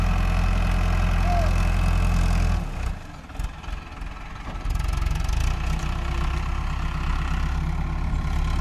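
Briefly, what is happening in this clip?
Mahindra Arjun tractor's diesel engine running steadily under load as it drags a potato digger through the soil.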